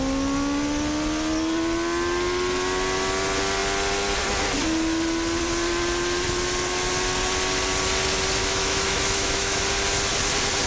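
Benelli motorcycle engine pulling hard at high speed, its note rising steadily through each gear with two quick upshifts, one about four and a half seconds in and one near the end. Heavy wind rush is heard throughout.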